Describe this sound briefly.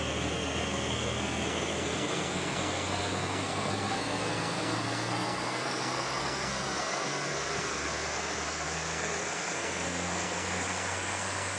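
Smart ForTwo (451) running on a rolling-road dynamometer, with a large floor fan blowing on it: a steady engine and roller noise with a whine that rises slowly and evenly in pitch as road speed builds through a dyno run.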